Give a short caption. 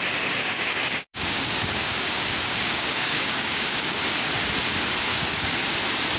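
Waterfall: a steady rush of water pouring down a rock face into a pool.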